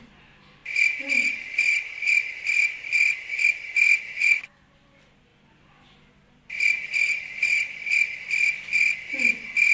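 A cricket chirping steadily, about two and a half chirps a second. It stops abruptly for about two seconds midway, then starts again.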